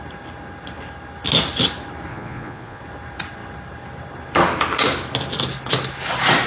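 Light clicks and taps of small metal HDMI adapter connectors and a flat ribbon HDMI cable being handled, fitted together and set down on a tabletop. A few isolated clicks come about one and a half seconds in and near the middle, then a quick run of them towards the end.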